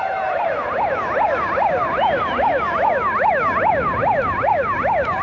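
A siren-like noisemaker in the arena crowd warbles, its pitch sweeping up and down about three times a second over crowd chatter.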